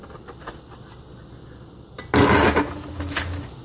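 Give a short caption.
A few faint taps of a kitchen knife scoring a pomegranate's rind.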